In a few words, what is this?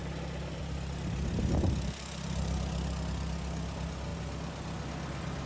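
tractor engine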